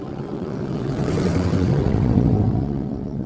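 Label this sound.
vehicle engine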